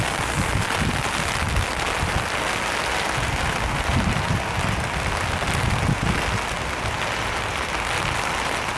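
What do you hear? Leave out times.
Steady hiss of rain.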